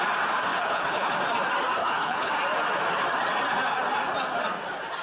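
Studio audience laughing: a long, dense wave of many people's laughter that fades near the end.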